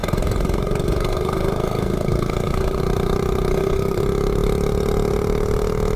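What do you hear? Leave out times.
Ungoverned 98cc Coleman 3 hp single-cylinder engine on a Rascal Lite minibike, held at full throttle through a 0–30 mph run. Its note climbs slowly and steadily as the bike gathers speed on the taller 70-tooth rear sprocket.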